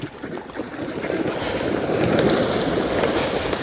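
A flock of ducks splashing and paddling in shallow water as they crowd in to feed on scattered wheat, a continuous rustling splash that builds over the first couple of seconds.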